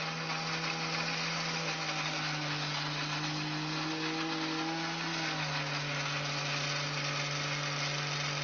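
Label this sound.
mixer grinder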